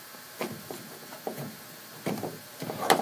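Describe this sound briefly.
A handheld under-hood work light being handled: a few faint, scattered plastic clicks and knocks.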